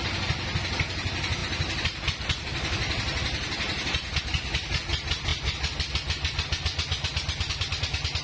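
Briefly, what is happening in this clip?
Sawmill band saw machinery running loud and steady, with a deep hum under a hiss.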